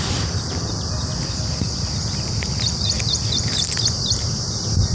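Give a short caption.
Steady high-pitched insect drone, cricket-like.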